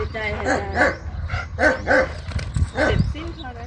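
German Shepherd dog giving several short whining calls that rise and fall in pitch.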